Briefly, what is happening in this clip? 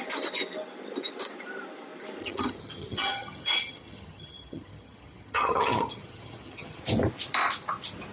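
Kitchen clinks and knocks as cubed raw potatoes are tipped from a ceramic bowl into an aluminium pressure cooker of mutton stock, the bowl and utensils knocking against the cooker.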